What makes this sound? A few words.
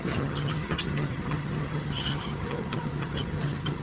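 rifle receiver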